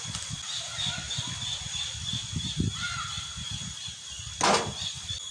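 A chunk of stone tossed into a wheelbarrow already holding stones, landing with one sharp clack about four and a half seconds in. Low scuffing and handling noise comes before it.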